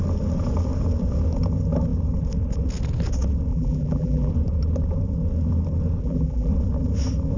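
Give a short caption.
Steady low rumble of wind buffeting an action camera's microphone and cyclocross bike tyres rolling along a forest path at race pace.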